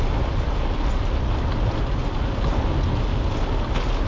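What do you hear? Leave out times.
Wind buffeting the microphone of a bicycle-mounted GoPro Hero 9 as it rides along, a steady low rumble.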